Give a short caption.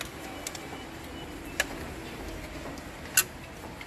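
Fare-card charging machine's bill slot taking in a banknote: a few sharp clicks.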